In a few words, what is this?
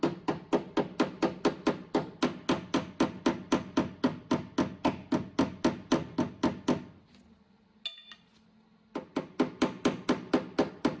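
hammer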